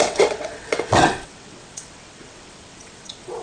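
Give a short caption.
Kitchen handling sounds.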